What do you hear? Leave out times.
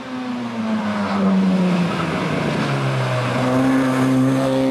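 Engine of a race-prepared hatchback hill-climb car revving hard as it accelerates up the course, its pitch climbing through each gear and dropping at the shifts and at lifts for the bends.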